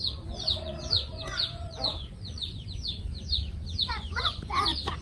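Birds chirping: a run of short chirps, each falling in pitch, several a second, with a few lower calls mixed in about four seconds in.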